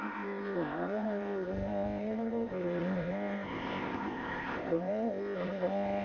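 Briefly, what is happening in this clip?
50 cc two-stroke motocross engine heard from on board, its pitch rising and falling again and again as the throttle is opened and closed.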